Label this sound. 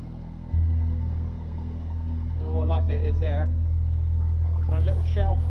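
boat engine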